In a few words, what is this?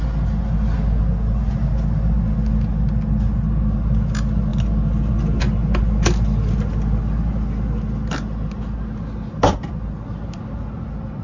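train coach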